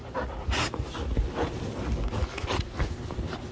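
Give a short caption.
A sheepadoodle panting close up, with irregular rustling and bumps as the dog presses against the phone.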